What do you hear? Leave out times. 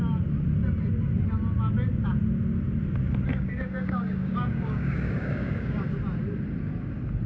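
A motor vehicle engine running steadily at a low idle, with voices talking in the background.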